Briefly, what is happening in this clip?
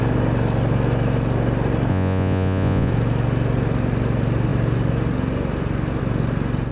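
Stiga Park front-deck ride-on mower's engine running steadily.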